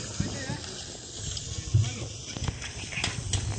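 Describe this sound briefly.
Building-site sounds during a concrete slab pour.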